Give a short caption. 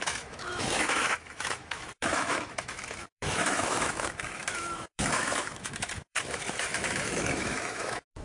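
Skateboard on asphalt, its wheels rolling and the board scraping and sliding through primo slide attempts, with knocks of the deck. The sound is cut into short stretches.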